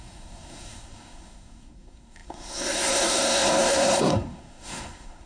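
Cordless drill-driver driving a single screw through a metal shade bracket into the wooden window frame: the motor whine rises quickly in pitch about two and a half seconds in, holds for under two seconds, and ends with a sharp clack as it stops. Light handling clicks come before it.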